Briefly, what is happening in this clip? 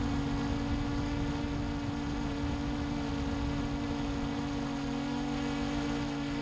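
Hubsan H501S quadcopter's brushless motors and propellers whining steadily in flight, heard from on board.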